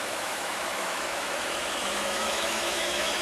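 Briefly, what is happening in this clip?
Heavy lowbed trailer truck's diesel engine running steadily as it pulls a large load up a steep hairpin bend.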